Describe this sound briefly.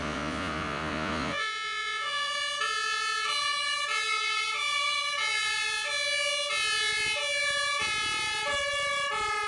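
Two-tone sirens of several fire engines sounding together at different pitches, each one alternating between a high and a low note.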